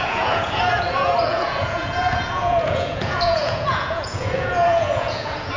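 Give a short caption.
Basketball dribbled on a hardwood gym court, with a few short high sneaker squeaks and indistinct voices of players and spectators echoing in the large hall.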